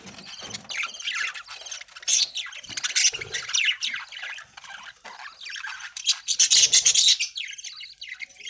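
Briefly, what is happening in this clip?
A flock of budgerigars chattering in quick, high chirps that come in louder clusters.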